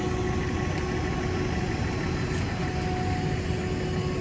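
Fire engine's motor running steadily with a constant whine, over the noise of a car burning fully alight.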